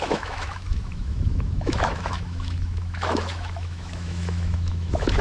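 Water splashing four times, one to two seconds apart, over a steady low hum.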